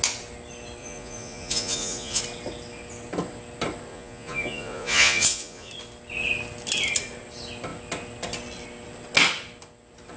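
Sparse metallic clicks and taps of needle-nose pliers on a lawn mower engine's governor adjustment pin and linkage, the sharpest about five and nine seconds in.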